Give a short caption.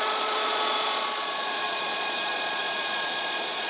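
Plunge router running and cutting into old hardwood, taking the joint down a little at a time. A steady high whine over cutting noise, its pitch shifting slightly a few times as the bit takes load.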